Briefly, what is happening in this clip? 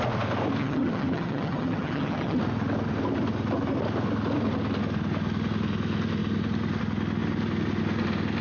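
Adventure motorcycle engine running on a steep, loose off-road trail.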